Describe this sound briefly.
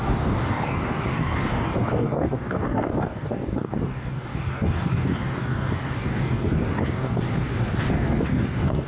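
A steady low engine hum, with wind gusting on the microphone and background voices.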